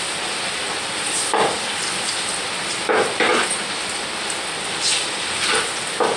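A spatula stirring in a wok on a gas stove: four sharp knocks of the spatula against the pan, a few softer scrapes, and a light sizzle of frying underneath.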